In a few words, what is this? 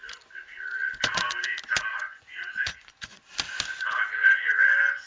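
speech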